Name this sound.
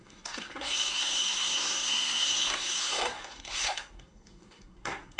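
drill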